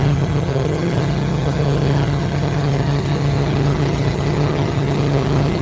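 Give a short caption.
Honda GX160 5-horsepower single-cylinder four-stroke engine on a Kioritz KS50 wood chipper-shredder being started.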